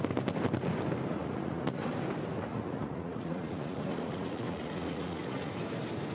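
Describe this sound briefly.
Fireworks bursting.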